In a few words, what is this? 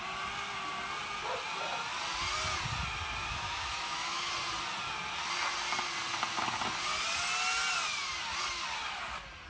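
chainsaw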